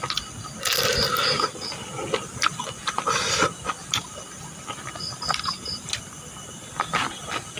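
Close-up eating sounds: a person chewing and biting into cooked sugar palm grubs, with scattered small clicks and crunches and a couple of short noisy bursts.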